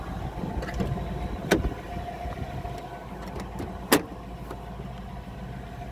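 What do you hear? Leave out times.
Ford 5.4-litre V8 engine idling steadily in the truck.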